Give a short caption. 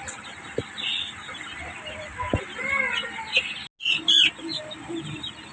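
Flock of young Sonali chicks peeping and chirping, with short calls scattered throughout.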